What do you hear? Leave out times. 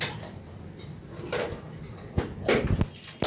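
Scattered knocks and clicks of plastic and metal parts being handled on an opened CritiCool unit.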